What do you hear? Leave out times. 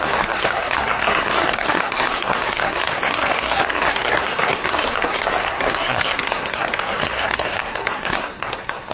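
Audience applauding.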